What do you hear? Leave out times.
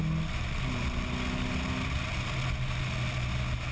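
Lotus Elise S four-cylinder engine with a sport exhaust, heard from outside the car: it pulls up in pitch and drops back at gear changes, holds a steady cruise for a long stretch.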